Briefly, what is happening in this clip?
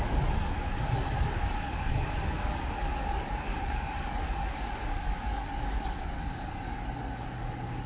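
A train rumbling past and slowly fading away, with a steady whine above the low rumble.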